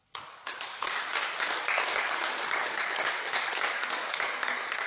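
A small group applauding, with separate hand claps audible, starting suddenly about half a second in and carrying on steadily.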